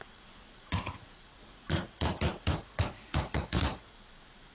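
Typing on a computer keyboard: a single keystroke about a second in, then a quick run of about eight keystrokes as a word is typed.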